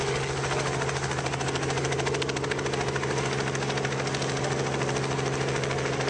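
Light two-bladed helicopter flying low and pulling away: a steady engine drone with a rapid, even chop from the main rotor blades.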